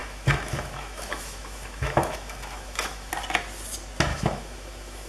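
A hard plastic craft tool being handled on a tabletop: a few knocks and lighter clicks as it is picked up, moved and set down. The loudest knocks come about half a second, two seconds and four seconds in.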